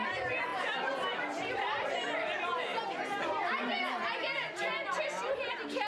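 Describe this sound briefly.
Many voices talking over one another: a roomful of people chattering at once.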